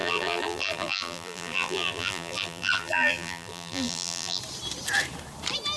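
Police dog snorting and grunting through its nose as it holds a full bite on a decoy's bite suit, in short scattered bursts, amid children's voices.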